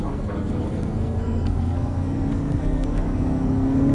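Volkswagen Golf VII GTI's turbocharged four-cylinder engine heard from inside the cabin, pulling under acceleration out of a corner, its note rising slowly in pitch and getting louder. A few short clicks come through in the middle.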